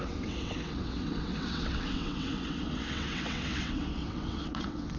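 Soft scraping of a thin flat scraper drawn along a wooden board, lifting excess wet epoxy from an epoxy-filled crack, over a steady low background hum. One sharp click near the end.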